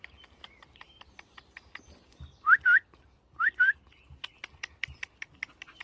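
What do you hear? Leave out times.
High whistle-like calls.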